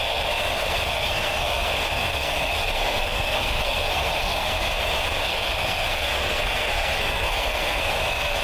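Steady hiss of an air traffic control radio channel left open between transmissions, settling to an even level after the previous call fades out.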